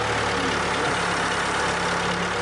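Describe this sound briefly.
Case 336 four-cylinder diesel engine of a 1976 Case 680E backhoe running steadily while the backhoe arm and bucket are worked hydraulically.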